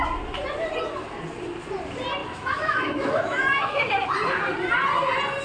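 A classroom full of schoolchildren chattering and calling out all at once, many young voices overlapping, growing a little louder about halfway through.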